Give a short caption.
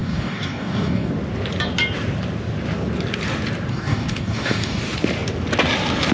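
Footsteps.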